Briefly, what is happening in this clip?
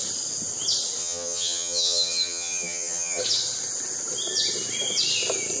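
Outdoor orchard ambience: a steady high-pitched insect drone.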